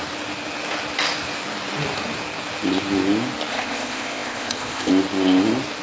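A person's voice is heard briefly twice, about halfway through and near the end, over a steady low hum and background hiss.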